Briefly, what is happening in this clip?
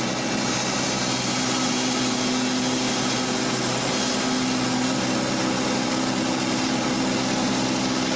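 Cessna 172's piston engine and propeller droning steadily, heard from inside the cabin, with cabin air noise over it.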